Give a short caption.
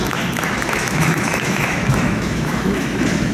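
Audience applauding.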